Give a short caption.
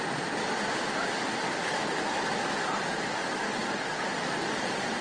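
A train running steadily along the track, heard from on board: a continuous rumble and rush of wheels on rail.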